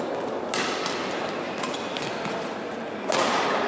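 Badminton racket strings striking a shuttlecock twice, about two and a half seconds apart, the second hit sharper and louder, over a steady hall murmur.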